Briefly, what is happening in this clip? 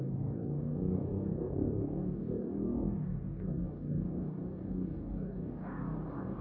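A motor vehicle engine running with a low rumble.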